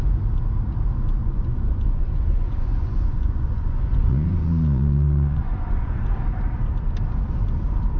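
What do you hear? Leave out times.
A Toyota JZX100's turbocharged 1JZ-GTE VVTi straight-six engine pulling along at a steady drone, heard from inside the cabin while driving. Several times the pitch swells up briefly and drops back as the car accelerates and changes gear.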